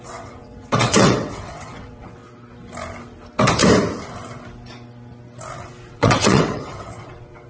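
Pneumatic drive of a pendulum generator cycling: three loud pulses about two and a half seconds apart, each a sharp double clack followed by a trailing hiss of air as the solenoid valve fires the cylinder. Fainter short knocks fall between the pulses, over a steady low hum.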